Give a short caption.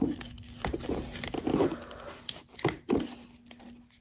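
Sticker decal being peeled and pressed onto a hard plastic toy piece by hand: irregular soft rustles, crinkles and small plastic clicks.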